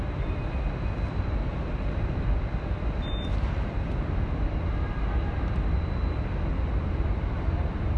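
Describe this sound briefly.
Steady factory ambience: a dense, even machinery rumble, strongest in the low end, with a faint high whine held throughout and a few light clicks.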